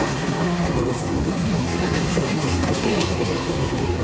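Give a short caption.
Stainless-steel passenger cars rolling past close by, their wheels clicking over rail joints and squealing on and off against the rails.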